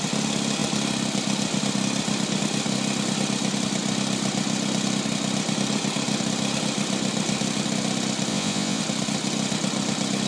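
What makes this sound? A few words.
model aircraft engine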